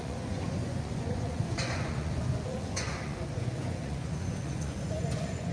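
Outdoor street ambience: a steady low rumble with faint distant voices, and a few short sharp sounds about one and a half and two and a half seconds in and again near the end.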